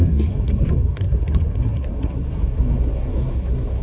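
Steady low rumble of a car driving on wet streets, heard from inside the cabin, with a few light ticks in the first second and a half.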